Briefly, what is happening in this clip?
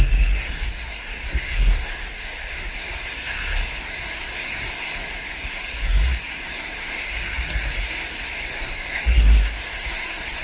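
Whitewater rapid rushing steadily around a packraft as it runs through.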